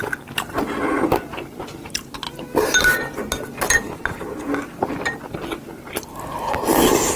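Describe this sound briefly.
Close-up eating sounds of seonji haejangguk.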